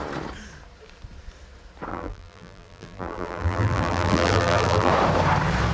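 Ford F-150 pickup's engine running hard as the truck pulls away on snow. It grows loud about three seconds in, after a couple of brief, quieter noises.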